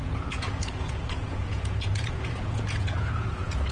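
Close-miked eating: chewing, wet mouth clicks and lip smacks from people eating grilled isaw and betamax, as an irregular run of short clicks.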